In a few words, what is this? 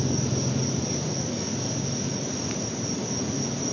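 cricket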